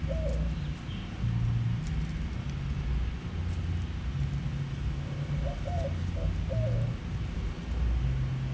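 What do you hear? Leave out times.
White-winged dove cooing.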